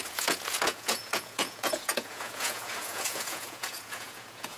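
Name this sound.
digging tool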